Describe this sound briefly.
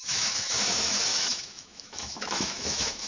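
Rustling and crackling of packaging as a cardboard shipping box is handled and a bag of clothes is pulled out and worked at, in uneven spells with sharp crackles.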